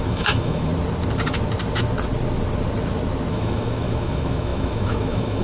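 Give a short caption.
Snap-fit plastic clips of an HP p2100s portable hard drive enclosure clicking and snapping as the case is prised apart by hand: scattered sharp clicks, some in quick pairs.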